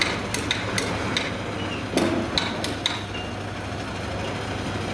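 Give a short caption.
A truck engine running as a tractor unit pulls a trailer past, with sharp metal knocks and clanks coming in scattered runs.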